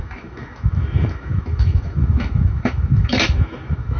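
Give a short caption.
Small plastic building bricks being handled and pressed onto a brick model.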